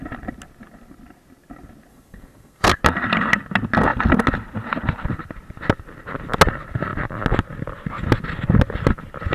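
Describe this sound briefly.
Skis scraping and carving over packed, groomed snow, heard through a body-worn action camera's microphone with rough wind rush, and many sharp knocks and clicks from the moving mount and gear.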